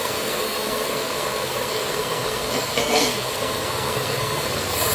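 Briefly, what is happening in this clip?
Steady roar of a gas-cylinder burner under a wok of frying squid and vegetables.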